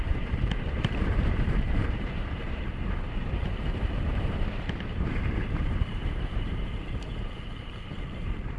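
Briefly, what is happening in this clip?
Wind rushing over the microphone and tyre rumble from a road bike riding at speed along a country lane.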